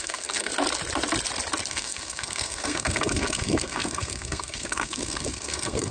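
Freshly caught sardines flapping on wet concrete and a wet cast net being handled as the fish are picked out: a run of small irregular wet slaps and clicks.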